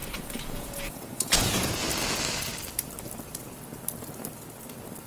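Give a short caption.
A cigarette being lit.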